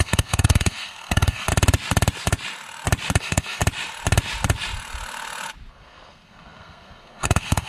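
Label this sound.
gunfire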